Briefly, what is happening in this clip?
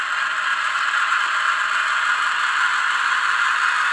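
Jouef model draisine running with its ESU LokSound decoder playing a rattling small-engine sound through a tiny speaker in the cab floor, mixed with the model's running noise on the rails. It grows steadily louder as the draisine approaches.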